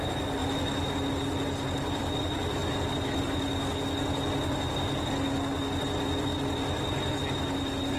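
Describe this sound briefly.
Diesel multiple unit standing with its engine idling: a steady drone with a rapid low throb and a thin, steady high whine.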